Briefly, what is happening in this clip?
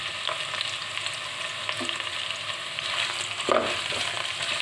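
Shredded cabbage and green capsicum sizzling in hot oil in a wok, freshly added and being sautéed. A spatula stirs them, with small scrapes and ticks against the pan over a steady sizzle.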